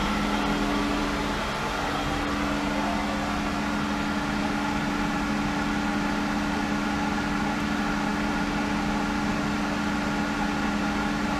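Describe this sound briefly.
Hayward Super Pump VS (SP2603VSP) variable-speed pool pump running at 2500 RPM: a steady motor hum with two held tones.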